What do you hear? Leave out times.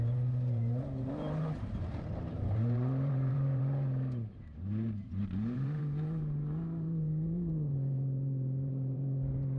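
Off-road race vehicle's engine running hard, its pitch rising and falling with the throttle.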